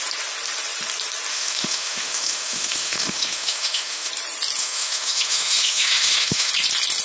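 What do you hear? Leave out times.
Wheat-flour samosas deep-frying in hot oil in an iron kadai.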